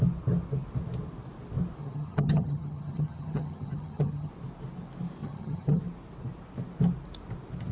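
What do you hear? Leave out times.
Wiper blade being worked onto a wiper arm by hand: irregular dull knocks and handling noise over a low rumble.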